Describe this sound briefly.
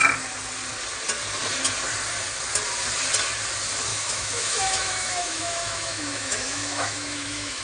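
Potato and green-banana pieces sizzling in oil in a metal kadai with cumin paste and a little water added, while a long metal spatula stirs them, scraping and clicking against the pan.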